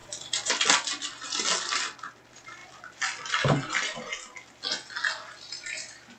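Trading cards being handled: a run of clicks, slides and rustles, with one dull knock about three and a half seconds in.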